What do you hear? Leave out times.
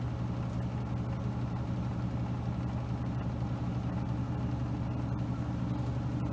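Maytag Commercial Technology front-load washing machine running, its motor humming steadily as the drum turns the load.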